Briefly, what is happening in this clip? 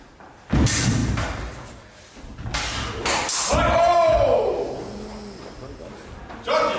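Longsword fencing bout in an echoing hall: footwork and thuds on a wooden floor, with several sharp sword strikes spread through.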